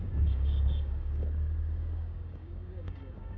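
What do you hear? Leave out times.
Outdoor traffic noise.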